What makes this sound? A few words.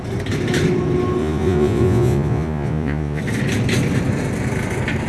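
engine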